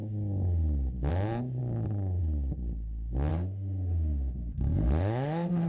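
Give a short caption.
Toyota Yaris 2NR four-cylinder engine revved for an exhaust sound check: about four short blips that rise and fall back to idle.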